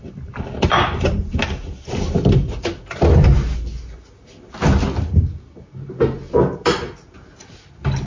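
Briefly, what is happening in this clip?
A tall kitchen unit door being opened and shut, with a run of separate knocks and thuds as things are handled and set down.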